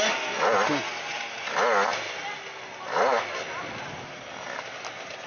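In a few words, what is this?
motorcycle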